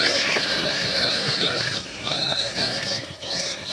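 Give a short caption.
Electric Traxxas RC monster truck's motor and drivetrain whining under throttle, the pitch rising and falling in three bursts as it drives up a grassy slope, with tyre and gravel noise underneath.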